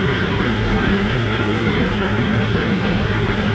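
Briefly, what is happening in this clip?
Semi truck's diesel engine and road noise heard from inside the cab, a steady low drone.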